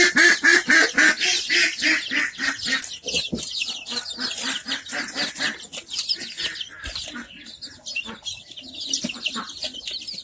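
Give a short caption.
Young desi chickens peeping continuously while they peck grain from a feeder, with light tapping of beaks.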